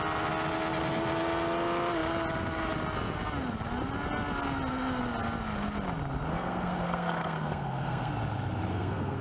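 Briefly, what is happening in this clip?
Onboard sound of a Honda sport motorcycle's engine at speed on a track, with wind rush over the fairing. The revs climb, fall in steps through downshifts as the bike brakes into first gear, climb again.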